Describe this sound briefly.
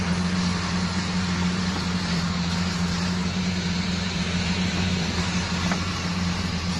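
Electric angle grinder running steadily, a constant hum with a high whine on top.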